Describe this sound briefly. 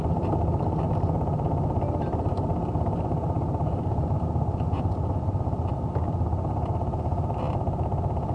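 Car driving at a steady speed, heard from inside the cabin: a low, even mix of engine and tyre noise.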